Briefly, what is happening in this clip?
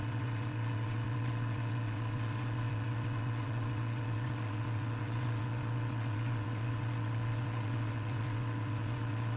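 Steady low electrical hum of aquarium equipment, running without change.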